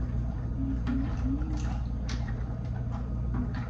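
Wooden spoon stirring penne in a stainless steel pot of boiling water, knocking lightly against the pot a few times, over a low steady hum.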